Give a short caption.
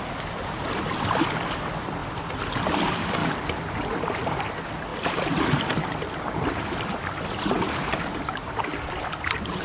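Kayak paddle dipping and splashing in river water with each stroke, water dripping from the blades.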